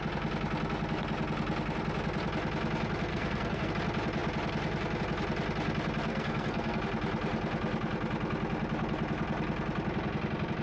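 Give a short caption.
Small 6 hp single-cylinder diesel engine running steadily under load, belt-driving a chaff cutter that chops green fodder; an even, rapid chugging.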